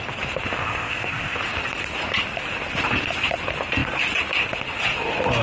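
Water dripping irregularly from the roof of a small underpass in many separate sharp drops, over a steady hiss of falling rain.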